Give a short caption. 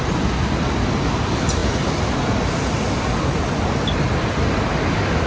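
Steady road traffic noise: a constant low rumble of passing vehicles, with no distinct events standing out.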